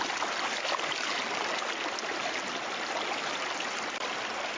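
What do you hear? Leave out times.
Fast river water rushing and splashing steadily over and through a bamboo-slat fish trap.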